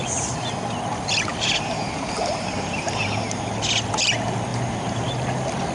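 Short high-pitched animal chirps, mostly in quick pairs, the loudest pair about four seconds in, over a steady low hum.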